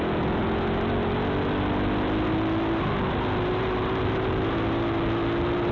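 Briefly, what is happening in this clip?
Small dirt bike engine heard close up from the bike itself while riding, its pitch climbing and dropping again and again as the throttle is opened and closed.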